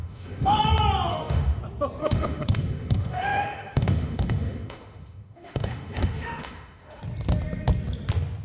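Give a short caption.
Indoor basketball play: a basketball bouncing on a hardwood gym floor with sharp, repeated thuds, mixed with sneaker squeaks and indistinct players' calls echoing in the hall.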